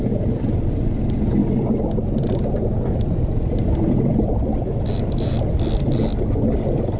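Outboard motor running steadily, a low drone under wind and water noise. A few short hissing bursts come about four and a half to six seconds in.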